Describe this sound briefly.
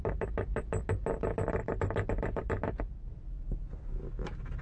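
Kinetic sand being packed into a glass with a plastic tamper.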